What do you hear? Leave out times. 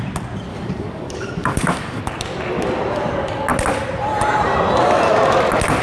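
Table tennis rallies: the plastic ball clicks sharply and irregularly off bats and table.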